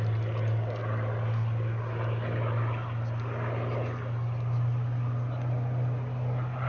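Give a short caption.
Supermarine Spitfire LF Mk.Vb's Rolls-Royce Merlin V12 engine and propeller droning steadily as the fighter flies its display overhead.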